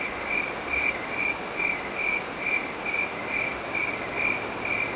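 A cricket chirping faintly and steadily at night, about two even chirps a second.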